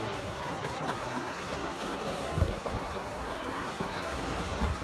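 Soft steady wash of sea water against shore rocks with wind on the microphone, broken by a low bump about two and a half seconds in and another near the end.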